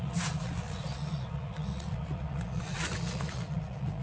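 End-cutting pliers working at a jiffy rivet on a leather handle tab, giving a few faint metal scrapes and clicks over a steady low hum.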